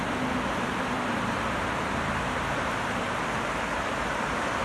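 River water rushing steadily over shallow riffles. A low hum fades out in the first second or so.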